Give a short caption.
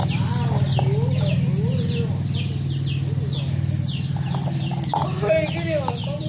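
Outdoor birdlife: chickens clucking and many short, high chirps repeating throughout, over a low steady hum that slowly fades.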